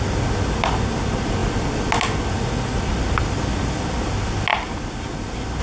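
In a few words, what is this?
display buttons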